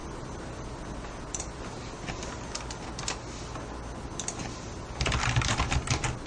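Keystrokes on a computer keyboard: a few scattered taps, then a quick run of typing about five seconds in, over a steady low hum.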